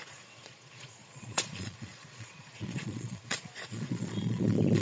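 Plastic mulch film being punched by a hand-held cylindrical hole cutter on a pole: a sharp snapping pop each time the cutter breaks through, about every two seconds. A low rustling rumble builds up between pops, loudest about a second before the last one.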